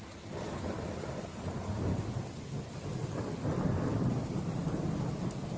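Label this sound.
thunder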